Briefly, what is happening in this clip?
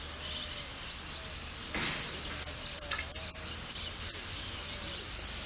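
A jilguero (a South American finch) singing in runs of rapid, high, sharply falling notes.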